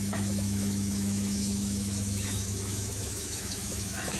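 Tap running into a washbasin while a man splashes water on his face and hair, with a few small splashes. A steady low hum sits under it.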